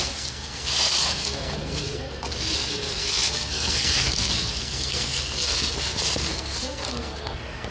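Plastic bag wrapping and foam packaging sheet rustling and crinkling as a flat-screen TV is pulled out of its cardboard box. The crackling starts about half a second in and runs irregularly until near the end.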